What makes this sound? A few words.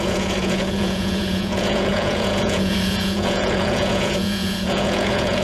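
drill press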